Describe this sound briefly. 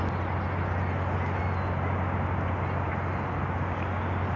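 Steady low engine drone of a fireboat running across open water, with an even hiss over it.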